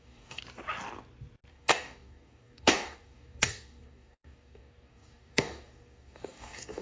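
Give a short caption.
Fidget toys being set down one after another on a paper-covered tabletop.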